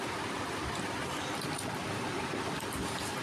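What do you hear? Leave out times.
Eating with the hands.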